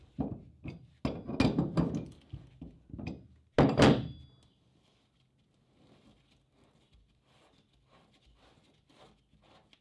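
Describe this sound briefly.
A steel pipe wrench clunking and scraping on a seized through-hull fitting and its plywood backer board as the wrench is set on and turned to break the fitting loose. It is an irregular series of knocks.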